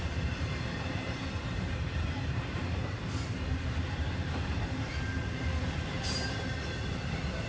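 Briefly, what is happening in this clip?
Intermodal freight train rolling slowly past, with a steady rumble of the cars and thin, steady squealing from the wheels throughout.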